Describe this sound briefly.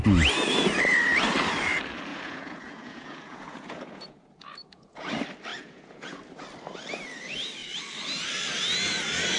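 ARRMA Siren 6S 1/10 4WD RC truck's brushless electric motor whining up and down in pitch as the truck speeds up and slows on snow, with a couple of short knocks.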